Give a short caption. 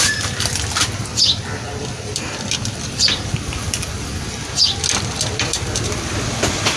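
A cat eating scraps from a metal plate: an irregular scatter of short chewing and clinking clicks.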